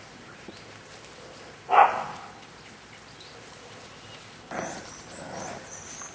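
Staffordshire Bull Terrier puppies at about five weeks old: one puppy gives a single short, loud yip about one and a half seconds in, and softer puppy noises with thin high squeaks follow from about four and a half seconds in.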